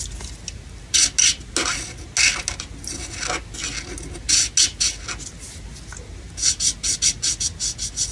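Stampin' Blends alcohol marker scratching faintly across vellum in short colouring strokes, turning near the end into a quick back-and-forth run of about five strokes a second.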